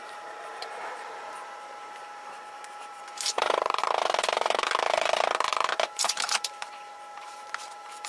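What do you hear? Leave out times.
Oil-bonded casting sand being packed and worked by hand in a wooden moulding flask: scattered taps, knocks and scrapes.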